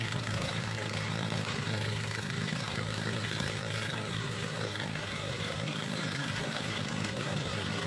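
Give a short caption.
Allis-Chalmers WD-45 farm tractor engine running steadily under heavy load as it drags a weight-transfer sled at a slow, even pull. The sound is a continuous engine drone at a constant level.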